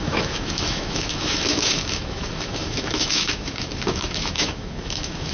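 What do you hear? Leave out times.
Christmas wrapping paper being torn off a gift box by hand, in many irregular rips and crinkles.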